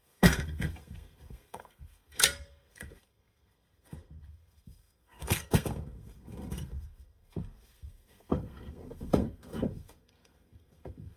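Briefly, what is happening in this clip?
Irregular clanks and thunks of a riding mower's subframe being manoeuvred and fitted into its mounting points.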